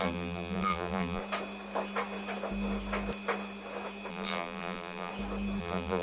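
A steady mechanical hum with irregular small clicks and ticks over it.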